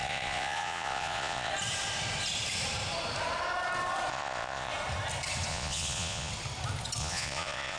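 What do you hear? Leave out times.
Indoor floorball play: frequent sharp knocks and thuds of sticks, ball and feet on the court, with players' shouted calls throughout, echoing in a large sports hall.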